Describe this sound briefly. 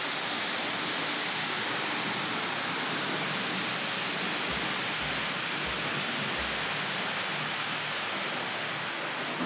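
Hornby OO-gauge model locomotive running with a rake of coaches on metal track.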